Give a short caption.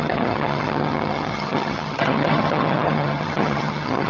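Fireworks display: aerial shells bursting and crackling.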